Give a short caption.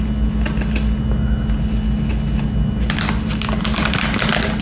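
Plastic packaging crinkling and rustling in three spells as kinako (roasted soybean flour) is poured out into a glass bowl, over a steady low hum.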